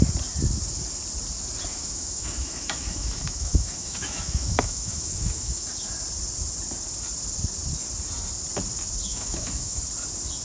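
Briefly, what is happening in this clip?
Steady high-pitched chirring of insects, an even unbroken drone, over a low rumble of wind on the microphone, with a few short faint knocks.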